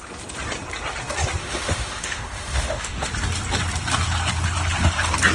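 Outdoor background noise fading in from silence and growing louder: a low rumble with scattered faint rustles and knocks.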